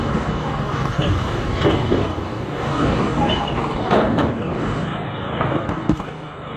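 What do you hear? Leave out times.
Motorcycle engine running steadily while riding over a rough dirt and gravel road, with road and wind noise.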